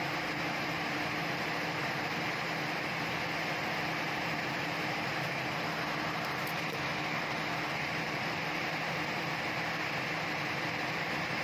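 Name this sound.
machinery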